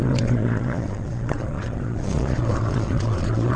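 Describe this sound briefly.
A steady low engine drone.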